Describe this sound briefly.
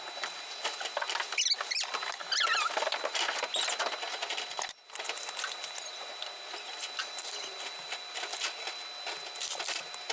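Pencil scratching across a sheet of paper in short, irregular strokes, tracing and drawing the outline of a hand saw handle.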